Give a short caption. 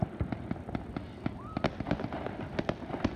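Fireworks display going off.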